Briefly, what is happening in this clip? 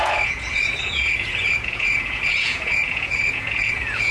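Crickets chirping in a steady, rapidly pulsing trill.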